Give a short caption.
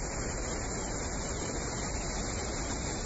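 Steady hum and hiss with no distinct events.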